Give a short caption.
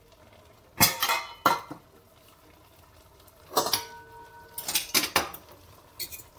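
Kitchenware clinking and knocking as a stainless steel pot, a glass bowl, a plate and metal cutlery are handled.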